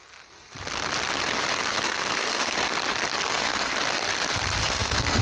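Thunderstorm: a sudden rush of noise starts about half a second in and runs for about five seconds, with a low rumble building near the end before it dies away.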